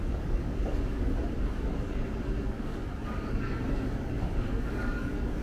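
Seoul subway train running with a steady low rumble, heard in the underground station.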